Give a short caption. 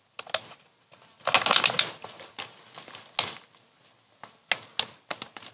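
Irregular footsteps scuffing and clicking on a hiking trail.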